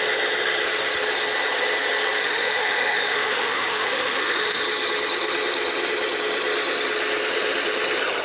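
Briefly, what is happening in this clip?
Brushless motor and drivetrain of a 1/16-scale UDI RC Panther drift car whining at a steady high speed as the car spins in tight circles, over a hiss of tyres sliding on a smooth floor.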